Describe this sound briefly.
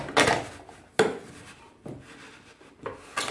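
A plastic measuring cup scooping granulated sugar from a clear plastic container.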